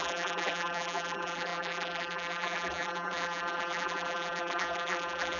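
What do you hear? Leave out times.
Steady rushing noise, even and unbroken.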